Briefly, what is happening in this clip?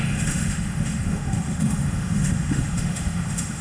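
Steady low outdoor rumble with a few sharp clicks scattered through it.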